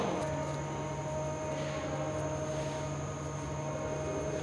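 A steady hum, with a couple of faint soft rustles about two seconds in as gloved hands pack rolled stuffed grape leaves into a pot.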